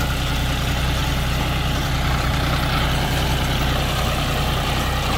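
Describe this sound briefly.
Four-wheel-drive farm tractor's diesel engine running steadily.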